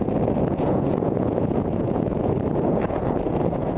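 Steady wind rushing over a helmet camera's microphone during a descent under an open parachute canopy.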